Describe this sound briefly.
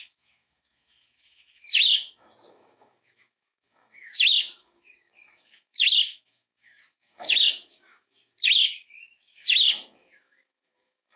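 Asian pied starling (jalak suren) calling.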